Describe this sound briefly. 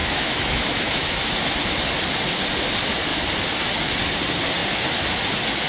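Small waterfall pouring over a boulder and splashing into a shallow pool.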